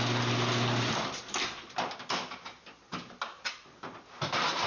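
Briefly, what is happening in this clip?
Electric overhead garage door opener running while the sectional door rolls up.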